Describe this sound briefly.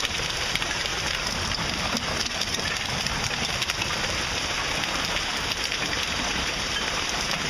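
Heavy hail pelting down: a dense, steady clatter of countless small impacts.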